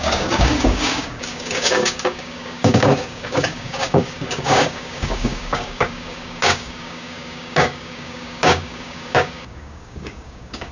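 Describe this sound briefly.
Clicks, knocks and light scrapes of aluminium extrusion rails and plastic clamping knobs being handled and fitted on a wooden board.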